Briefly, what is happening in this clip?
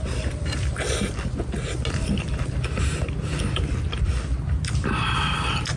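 A man eating rice noodles with chopsticks: irregular slurps, chewing and small clicks.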